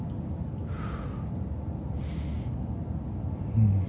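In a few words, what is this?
breathing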